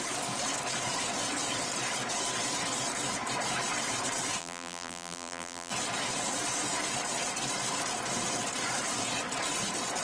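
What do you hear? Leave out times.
Rotary evaporator running under vacuum: a steady rush of water through the water aspirator at full flow, with a steady whine from the spinning rotor and faint ticking throughout.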